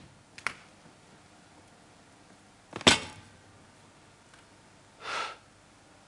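A small click, then a sharp knock about three seconds in with a short ringing tail, and a short breathy rush a couple of seconds later.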